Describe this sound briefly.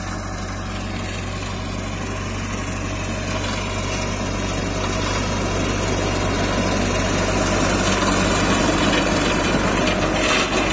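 Türk Fiat 70-56 tractor's diesel engine running under load while its PTO-driven rotary mower spins, cutting dry wheat stalks, with a high whirring hiss over the engine.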